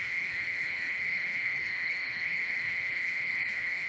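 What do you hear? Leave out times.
Oriental mole cricket singing at 27 °C: a continuous, steady, high-pitched buzzing trill.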